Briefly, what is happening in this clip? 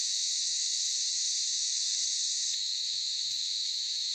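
A chorus of cicadas singing in pine trees.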